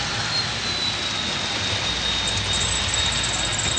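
Model diesel locomotive's sound decoder playing its dynamic braking sound as the train slows: a steady rushing noise with a thin high whine. Faint high clicks join in about halfway through.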